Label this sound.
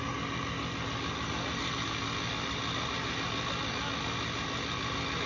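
diesel engine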